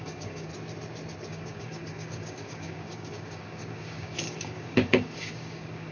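Grooming scissors snipping a toy poodle's head hair in quick runs of light clicks, near the start and again about two and a half seconds in, followed by a few louder clicks and knocks about four and a half seconds in.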